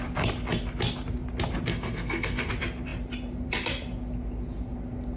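Knife sawing back and forth through an Italian bread sandwich on a plate: a rapid run of scraping strokes, then two sharp clicks about three and a half seconds in.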